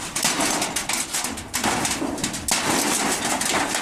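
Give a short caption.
Claw hammer striking a galvanized sheet-metal trunk as it is knocked apart, in a quick irregular run of sharp metallic blows, with the loosened panels banging against each other.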